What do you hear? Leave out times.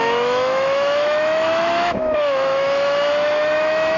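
Lexus LFA's 4.8-litre V10 engine accelerating hard in three runs, its pitch climbing and stepping down at each upshift, with stretches held at steady high revs between.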